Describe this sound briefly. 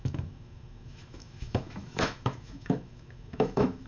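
Sealed, shrink-wrapped cardboard trading-card boxes being picked up, restacked and set down on a table, giving an irregular run of knocks and taps.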